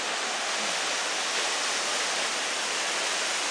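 Tall waterfall plunging down a rock cliff, heard from close by as a steady, even rush of falling water.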